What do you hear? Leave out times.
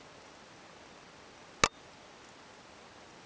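Underwater ambience through a dive camera's housing: a faint steady hiss with scattered small crackles.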